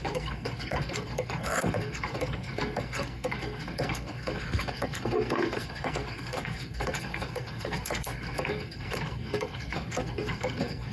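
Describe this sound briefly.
Antique Japanese regulator wall clock's brass movement ticking quietly and evenly as the pendulum swings. A few sharper knocks sound now and then.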